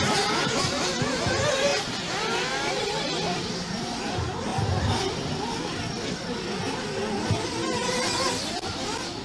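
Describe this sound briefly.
Several 1:8-scale off-road RC cars racing, heard faintly from a distance.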